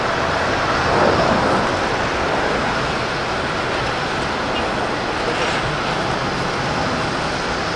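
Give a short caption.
Boeing 777-300ER climbing out after takeoff, its two GE90-115B turbofans making a steady rushing jet noise that slowly fades as it flies away.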